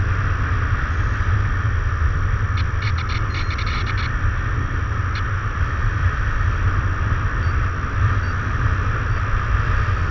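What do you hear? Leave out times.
Wind rushing over the camera microphone in paraglider flight.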